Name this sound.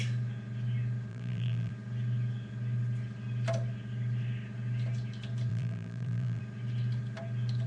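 hum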